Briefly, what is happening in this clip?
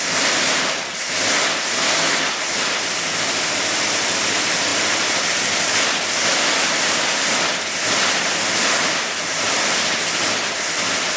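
Chrysler 273 cubic-inch small-block V8 running loud and rough after years standing, its noise surging and falling unevenly. The carburettor air intake is partly covered by hand to choke it, on a temporary funnel fuel feed.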